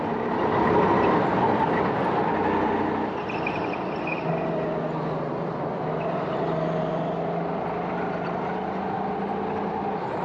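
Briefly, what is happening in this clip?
Go-kart motor running continuously.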